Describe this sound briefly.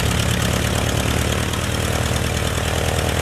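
GP-4 light aircraft's piston engine starting.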